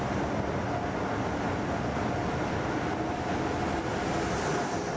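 Amtrak Acela Express trainset rolling past the platform as it slows to a stop, a steady rumble of wheels on rail with a faint held whine. A brief hiss comes near the end.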